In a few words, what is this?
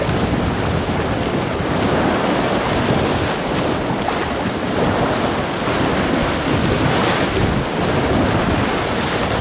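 wind and waves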